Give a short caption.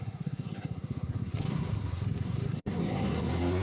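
Small motor scooter engines passing close by and revving, their pitch rising and falling several times.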